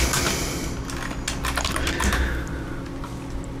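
Typing on a computer keyboard: a few quick runs of light key clicks.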